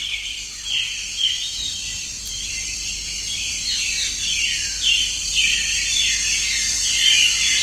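A flock of parrots calling: a steady stream of short squawks that fall in pitch, about two a second and often overlapping, over a steady high hiss.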